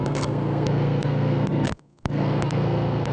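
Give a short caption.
Harley-Davidson Sportster's V-twin engine running steadily at highway cruising speed, with wind and road noise. The sound cuts in and out abruptly.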